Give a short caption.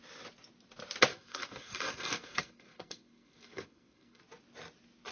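Cardboard shipping box being opened: a box cutter slitting the packing tape, with cardboard scraping, rustling and flaps being pulled. Several sharp knocks of the box being handled.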